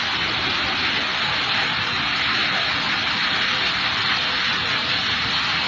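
River in flash flood, the muddy water rushing fast: a steady, even rushing noise.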